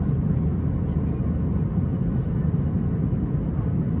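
Steady, loud low rumble of a Boeing 737-800's CFM56 jet engines and airflow heard from inside the passenger cabin.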